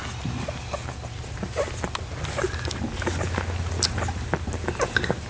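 Two-week-old golden retriever puppies suckling at their mother: soft, irregular wet sucking and smacking clicks.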